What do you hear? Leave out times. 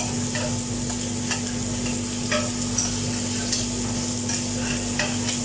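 Rice pressed flat in a non-stick frying pan, sizzling steadily as it crisps into a scorched-rice crust, with scattered small crackles and pops.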